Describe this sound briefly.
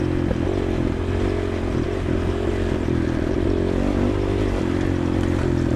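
GPX Moto FSE 250 dirt bike's 250cc single-cylinder four-stroke engine running under load, its revs rising and falling with the throttle.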